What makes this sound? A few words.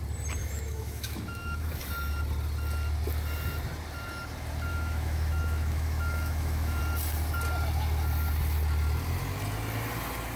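fire engine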